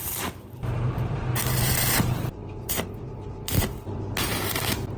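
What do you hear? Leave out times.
Metalworking on a steel spark plug in a vise: an angle grinder cutting and an electric welding arc crackling, heard as a string of short rasping bursts broken up by quick cuts.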